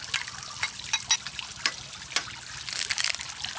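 Water trickling steadily, with irregular small pops and clicks throughout.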